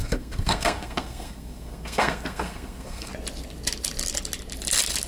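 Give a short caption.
Trading-card pack wrappers crinkling as the packs are handled and torn open, with small clicks and rustles from the cardboard box.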